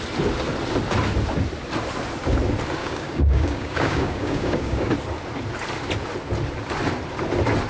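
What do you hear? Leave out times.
Steady rushing water noise with irregular low thumps, from a Mini 6.50 racing sailboat's hull moving through the sea, heard inside its small cabin. Under it are scattered clicks and rustles as hot water is poured from a Jetboil stove cup into a freeze-dried meal pouch and stirred.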